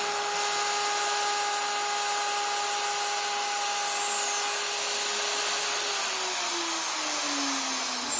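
Electric router on a flattening sled running at speed, its bit cutting across the face of a wooden slab to flatten it. It gives a steady high whine over a dense, even noise, and over the last few seconds its pitch falls.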